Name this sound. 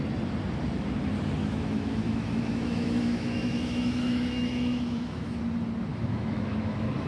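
bus engine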